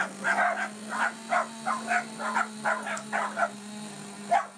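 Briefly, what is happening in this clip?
Scottish terriers barking sharply and repeatedly, agitated by a remote-control truck.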